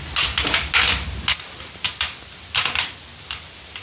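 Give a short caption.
Scattered clicks, taps and knocks of someone moving about in a small wooden sauna room.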